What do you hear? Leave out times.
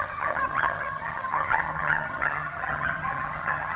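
A pack of hunting hounds baying and yelping in a continuous chorus on a wild boar.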